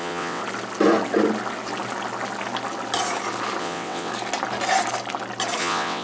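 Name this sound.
pot lid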